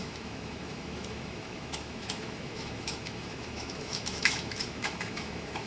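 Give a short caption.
Scattered light clicks and taps of a plastic OtterBox phone-holster belt clip being handled while a small part is worked into its hinge.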